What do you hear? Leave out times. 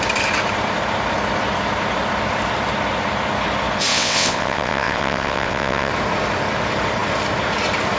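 Semi truck's diesel engine idling steadily.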